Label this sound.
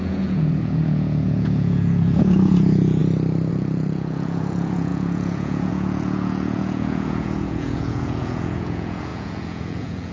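road traffic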